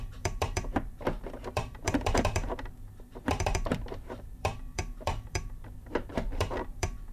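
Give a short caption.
Telegraph key being tapped out in Morse code: irregular runs of sharp clicks from the steel lever striking its contact, grouped into letters with short pauses between them.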